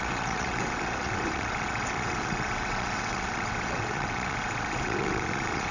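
A steady mechanical hum, even in level throughout, with no voices over it.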